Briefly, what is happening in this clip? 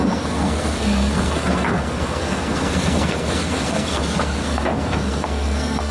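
SHANTUI SD13 crawler bulldozer pushing stone and dirt: a steady low diesel engine drone under load, with rattling steel tracks and occasional sharp clanks of rock against the blade.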